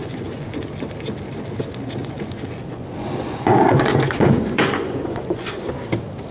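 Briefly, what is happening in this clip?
Plastic push-pin clips being worked loose with a Phillips screwdriver and pulled from a car's plastic engine-bay cover: faint scattered clicks and rubbing.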